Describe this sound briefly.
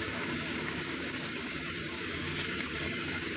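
Chicken strips, tofu and salted mustard greens sizzling steadily in hot oil in a frying pan, stirred and turned with a wooden spatula.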